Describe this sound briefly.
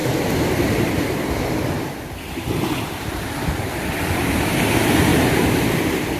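Small sea waves breaking and washing up a sandy beach.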